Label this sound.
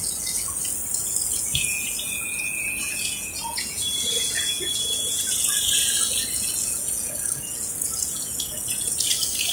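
tyres on wet pavement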